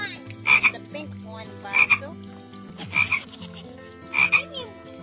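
A frog calling: four short croaks, evenly spaced about a second and a quarter apart.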